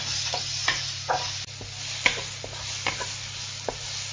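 Ginger slices and herb paste sizzling gently in oil in a nonstick pan, with irregular taps and scrapes of a wooden spatula stirring them, about two sharp ticks a second.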